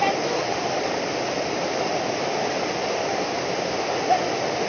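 Small waterfall pouring into a rock pool: a steady rush of falling water, with a short sharp sound about four seconds in.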